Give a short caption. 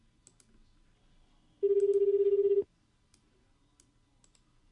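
Ringback tone of an outgoing call on a browser-based internet phone, ringing unanswered.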